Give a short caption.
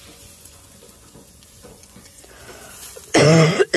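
A woman coughing.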